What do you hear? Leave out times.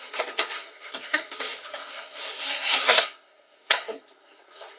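Cardboard drone packaging being slid open and handled: the inner box scraping and rubbing against its sleeve, with scattered small knocks.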